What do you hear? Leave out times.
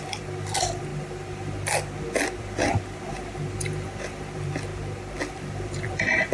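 Close-up eating sounds: crunchy bites and chewing of raw cucumber, with a table knife clicking and scraping on a plate as soft cheese is spread. Several separate sharp crunches and clicks.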